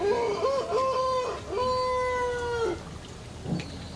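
Infant macaque crying: several short, wavering calls, then one longer, steady call that stops about three seconds in.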